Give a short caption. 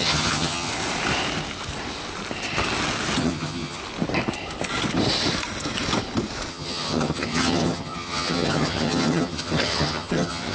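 Frabill Trek 2 flip-over ice shelter being pulled over and settled.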